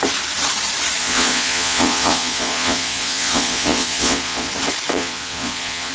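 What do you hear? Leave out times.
A steel spoon stirring a thick tomato-onion masala with sliced potato in a frying pan, over a steady sizzle of frying.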